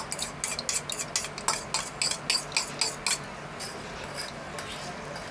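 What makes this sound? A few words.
spoon and bowl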